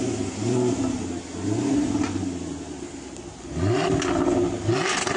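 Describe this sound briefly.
Jaguar F-Type R's supercharged V8 being blipped repeatedly at a standstill, the exhaust note rising and falling with each of about six revs.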